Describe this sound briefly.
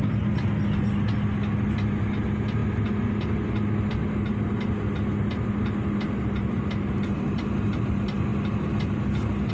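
Steady engine and road drone of a heavy vehicle heard from inside its cab while driving.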